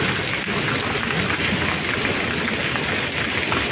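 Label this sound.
rain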